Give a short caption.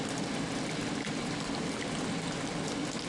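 Maple sap boiling hard in the pans of a small wood-fired evaporator: a steady bubbling hiss with small scattered pops.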